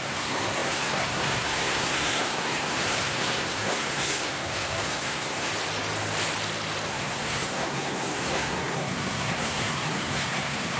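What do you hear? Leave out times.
A motorboat's engine running with a steady low hum under a loud rush of wind and water.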